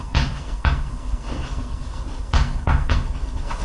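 Chalk tapping against a blackboard as words are written: sharp single clicks, two in the first second and a quick run of three about two and a half seconds in.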